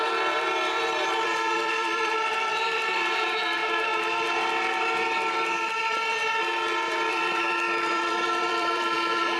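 Many horns blown together by a crowd of demonstrators: a loud chorus of held notes at several pitches, some of them stopping and starting, with a few notes that rise and fall.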